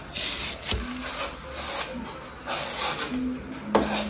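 Kitchen knife slicing thin rounds off a raw banana flower, a series of soft rasping cuts about one a second.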